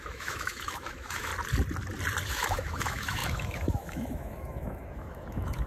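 Shallow seawater splashing and sloshing around a person's feet and hand as they wade and reach into the water, with a couple of dull thumps.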